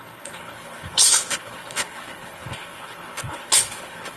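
Close-up mouth noises of a person eating boiled catfish by hand: two short, loud slurps, about a second in and again near the end, with faint lip smacks between.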